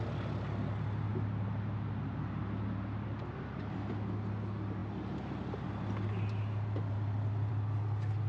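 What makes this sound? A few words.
diesel engine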